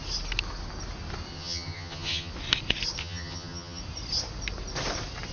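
An insect chirping in a faint, even, high-pitched pulse, with scattered sharp clicks and rustles over it, the sharpest click about two seconds in.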